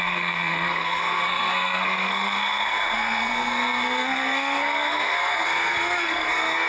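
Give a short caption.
2009 Honda CBR1000RR superbike's inline-four engine running hard, heard from on board.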